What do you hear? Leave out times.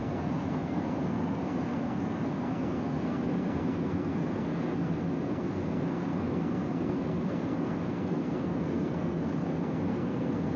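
Airliner cabin noise in cruise flight: a steady, low rush of engine and airflow noise.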